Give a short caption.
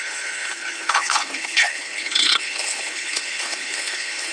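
Stick (arc) welding on steel: the electrode arc gives a steady crackling, frying hiss with sharper pops now and then, over a thin steady high whine.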